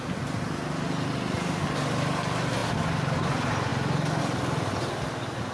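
A low engine hum that swells through the middle and fades toward the end.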